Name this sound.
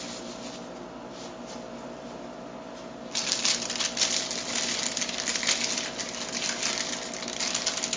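plastic bag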